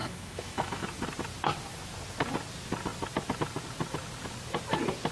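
Handling noise from fingers on a Canon 700D DSLR and its kit lens, picked up by the camera's own built-in microphone: one sharper click about one and a half seconds in, then a run of small, irregular clicks and taps.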